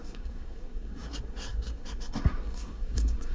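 Felt-tip marker drawing on a sheet of paper in several short scratchy strokes, over a steady low hum.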